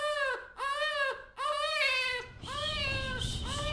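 A baby crying: a string of short wailing cries, each rising and falling in pitch, about six in four seconds.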